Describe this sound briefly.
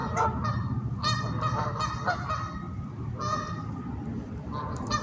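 Geese honking, a string of repeated calls throughout.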